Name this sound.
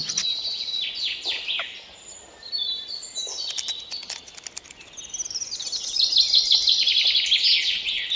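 songbird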